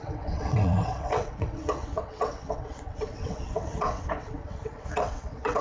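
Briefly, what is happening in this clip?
An M5 tap turned by hand in a drill-press chuck, cutting a new thread into a screw hole of an aluminium overhead fishing-reel frame: irregular sharp metallic clicks and ticks.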